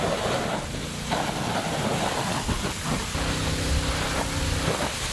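Strong jet of water from a hose-fed water turret, hissing steadily as it sprays. A low droning tone joins about three seconds in and stops shortly before the end.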